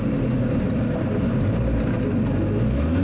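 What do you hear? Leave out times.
Piaggio Ape 50's 50 cc two-stroke single-cylinder engine under way.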